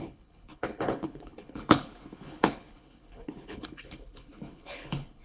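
Cardboard box being opened by hand: scraping and rustling of cardboard with a few sharp snaps, the loudest about one and a half seconds in and again a little later.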